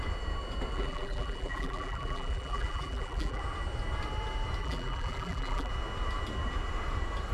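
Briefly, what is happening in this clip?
R32 subway train running on the rails, with a steady rumble and wheel noise.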